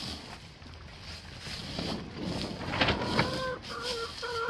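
Chicken clucking: a run of short, repeated calls starting about three seconds in, over light rustling and handling noise.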